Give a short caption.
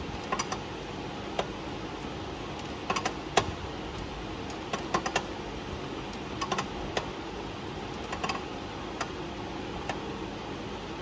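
A wrench clinking on a small brass fitting as it is fitted and turned: a dozen or so sharp, irregularly spaced metal clicks over a steady background hum.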